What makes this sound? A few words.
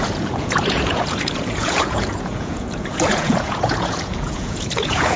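kayak paddle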